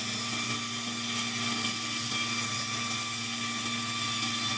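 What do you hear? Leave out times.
CNC wood lathe running, a steady high motor whine over wood-cutting noise as the spindle blank is turned and milled.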